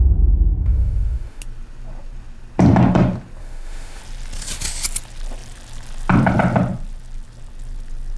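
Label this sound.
door knock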